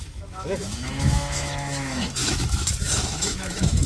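A cow moos once, a single long call of about a second and a half starting near the start of the second second. A low thump comes near the end.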